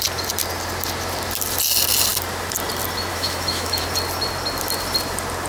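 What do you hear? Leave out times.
Braided cord being pulled through and tightened around a pine trunk as a hitch is tied: scattered short rustles and scrapes of cord on cord and bark.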